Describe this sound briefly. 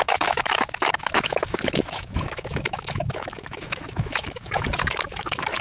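Irregular small clicks and taps of hand-handled wires and plastic plug-in terminal connectors.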